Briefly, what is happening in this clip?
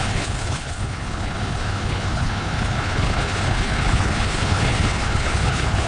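Electric motor and belt-driven car-wash pressure pump running steadily under load, with the high-pressure water jet hissing from the hose nozzle.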